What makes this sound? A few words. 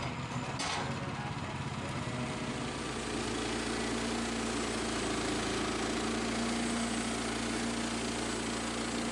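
sawmill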